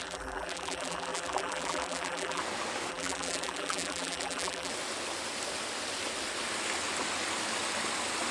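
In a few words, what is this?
flowing water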